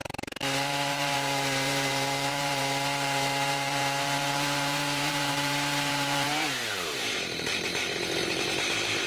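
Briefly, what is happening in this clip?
A big chainsaw in an Alaskan chainsaw mill making a rip cut along a log.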